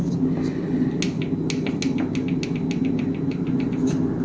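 A fast, even run of faint light clicks, about six a second, starting about a second in and stopping near the end, over a low steady hum.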